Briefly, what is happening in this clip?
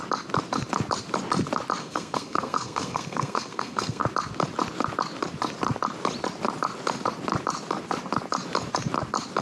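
Hooves of a ridden horse clip-clopping in a steady, even rhythm.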